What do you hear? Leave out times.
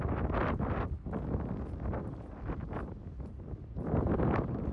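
Wind buffeting the microphone.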